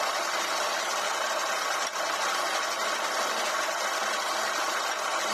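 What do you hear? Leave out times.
Wood lathe running while a hand-held chisel cuts into a spinning wooden spindle: a steady motor hum with the hiss and scrape of the tool on the wood.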